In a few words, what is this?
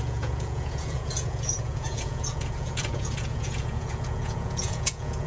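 truck engine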